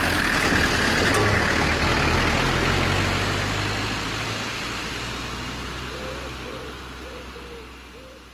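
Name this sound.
car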